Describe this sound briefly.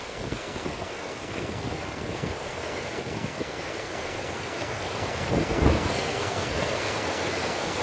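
Hurricane wind howling with driving rain, gusts buffeting the microphone.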